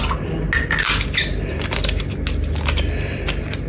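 Handling noise: a few light clicks and taps, three sharper ones about a second in, then faint scattered ticks, as a metal PCP air-rifle regulator valve and plastic parts bags are handled.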